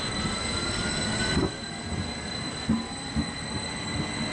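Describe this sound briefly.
Stadler KISS double-deck electric multiple unit pulling away.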